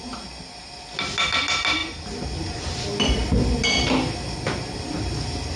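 A metal spoon clinking against a glazed clay tajine dish: a quick run of about six light ringing taps about a second in, then a few more clinks with a duller knock around three and a half seconds in.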